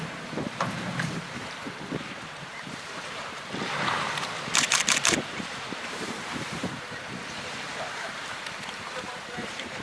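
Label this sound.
camera shutter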